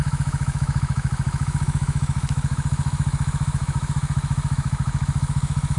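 Beta Alp 200 motorcycle's single-cylinder four-stroke engine idling steadily, with an even, fast thumping beat.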